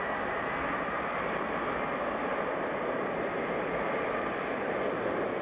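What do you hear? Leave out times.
Twin-engine jet airliner's engines spooling up to take-off thrust.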